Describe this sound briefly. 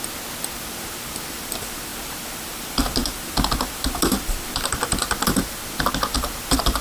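Typing on a computer keyboard.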